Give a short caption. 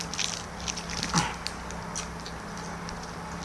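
Eating a seaweed-wrapped rice ball: quiet chewing and biting.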